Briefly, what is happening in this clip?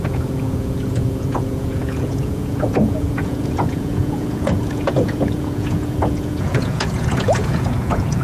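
Small trolling boat under way slowly.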